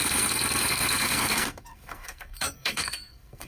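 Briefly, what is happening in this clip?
Power drill running steadily with its bit boring into a screw through a steel floor rail, to break the screw in half.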